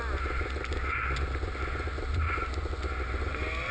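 Two-stroke snowmobile engine idling with a fast, even pulse.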